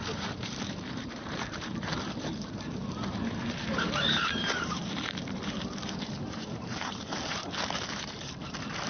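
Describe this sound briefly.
Clear plastic bag crinkling and rustling close to the microphone as it is handled, with many small crackles throughout.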